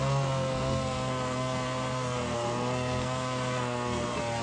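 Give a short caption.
Two-stroke chainsaw cutting into a wood slab, its engine note wavering under load.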